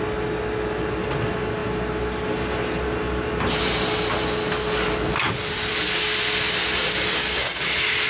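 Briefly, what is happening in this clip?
Narrow-gauge steam locomotive standing with a steady hiss and hum.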